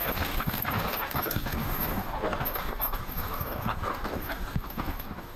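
Mountain bike descending a rocky, loose-dirt trail: tyres crunching and skidding over dirt and stones with a dense, continuous rattle of knocks from the bike.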